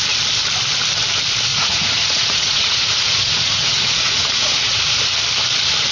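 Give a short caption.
Battered chicken pieces deep-frying in a wok of hot oil.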